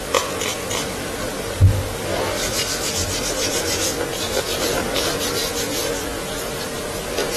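Hands rubbing together, a faint quick rustle of repeated strokes, with a soft low thump about one and a half seconds in.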